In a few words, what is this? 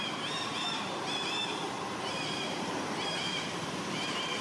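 monkey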